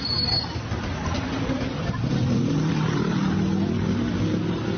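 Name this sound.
vehicle engine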